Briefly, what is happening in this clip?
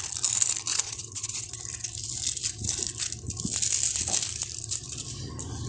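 Clear plastic wrappers crinkling and crackling as plasticine blocks are unwrapped by hand, in uneven spells with short pauses.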